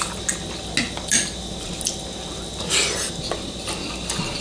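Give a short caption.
Eating sounds: chewing and mouth smacks, with scattered light clicks and taps of chopsticks and utensils against bowls.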